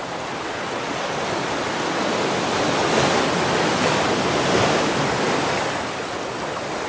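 Rushing wash of ocean surf, fading in from silence and swelling through the middle before easing off slightly.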